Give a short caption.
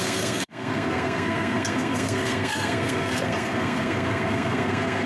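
Steady kitchen hum with a scattering of short, sharp clinks and scrapes of a spatula against a stainless steel wok as pieces of pan-fried fish are lifted out.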